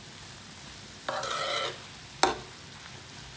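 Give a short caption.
Sliced onions frying gently in butter in a pan, sizzling steadily, while a metal spoon stirs them, scraping and knocking against the pan now and then.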